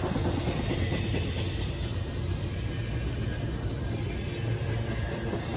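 Double-stack intermodal well cars of a CSX freight train rolling past: a steady, loud rumble of steel wheels on the rails.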